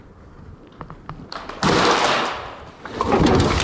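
A sudden loud thud against a steel dumpster that rings and dies away over about a second, after a stretch of small clicks, followed near the end by a louder rustling clatter of the trash inside.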